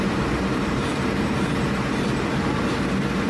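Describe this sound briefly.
Steady mechanical hum of a CNC router with a linear automatic tool changer running.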